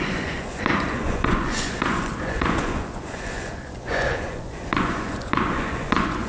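Tennis ball bounced on a hard court by a player getting ready to serve, about one bounce every 0.6 s: four bounces, a pause of about two seconds, then five more.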